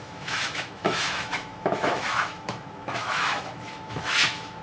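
Hands in latex gloves kneading and pressing crumbly shortbread dough against a worktop: a series of soft rubbing swishes, roughly one or two a second, with a sharper knock near the end.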